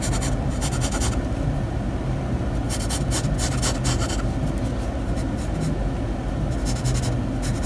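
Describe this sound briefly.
Wooden graphite pencil sketching on sketchbook paper.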